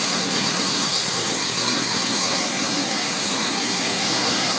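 ATV engine running at a steady speed while driving over rough grassland, with a constant drone.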